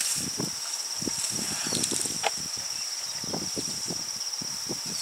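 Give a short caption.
African elephants pulling up and feeding on tall dry grass, with irregular rustling, ripping strokes, over a steady high insect drone.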